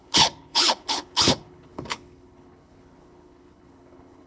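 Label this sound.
cordless drill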